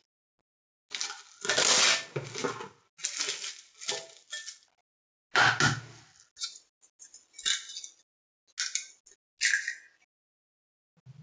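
Kitchen handling sounds of baking preparation: a run of short rustles, scrapes and clicks, the loudest about one and a half and five and a half seconds in.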